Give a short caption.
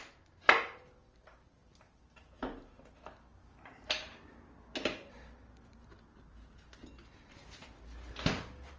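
Metal clunks and scrapes as a Triumph Tiger 800XC's rear axle is slid by hand through the swing arm, wheel spacers and hub. About eight separate sharp knocks, spread unevenly.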